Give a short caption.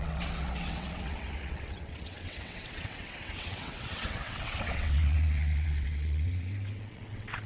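Several cars passing one after another on a flooded road, their tyres hissing through the standing water.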